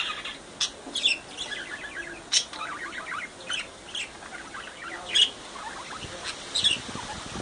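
Budgerigars chirping and chattering: a busy run of short, sharp calls, some sliding in pitch, several a second. A low rumble comes in near the end.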